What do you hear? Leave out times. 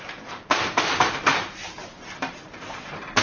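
Plastic covers of an HP LaserJet P3005 laser printer being fitted back onto the casing by hand: irregular clicks, knocks and sliding, rubbing scrapes.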